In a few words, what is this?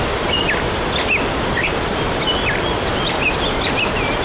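birds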